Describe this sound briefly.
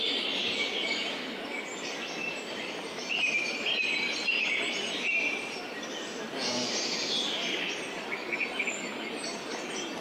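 Small birds singing and chirping, with many short high calls overlapping over background noise.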